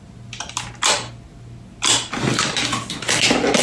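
A single sharp click of the Holga camera's simple shutter about a second in. Then the paper tab and peel-apart Polaroid film are drawn out through the back's rollers, a rustling slide that ends in a louder pull near the end as the developer pod is spread.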